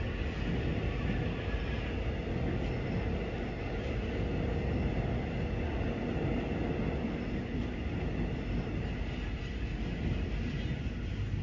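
Korail class 341000 electric multiple-unit train pulling out of the platform, its cars rolling past over the rails with a steady rumble.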